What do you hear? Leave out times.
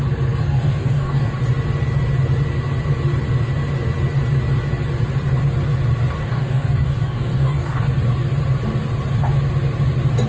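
Portable gas stove burner running with a steady low hum.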